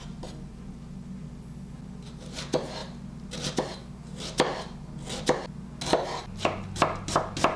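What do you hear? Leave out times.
Chef's knife cutting a sweet onion against a bamboo cutting board. A few single cuts come first.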